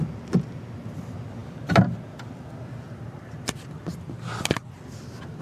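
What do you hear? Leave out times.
Irregular clicks and knocks of parts being handled inside a car.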